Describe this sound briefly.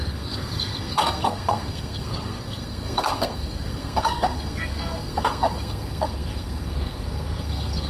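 A mother hen clucking in quick runs of several short clucks, broken by pauses, as she stands guard over her chicks with a cobra close by. Her chicks peep in high chirps.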